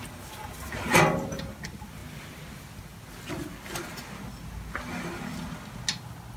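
A short low grunt of effort, then a few faint clicks and scrapes of a hand wrench on small bolts of the Onan engine, which is not running.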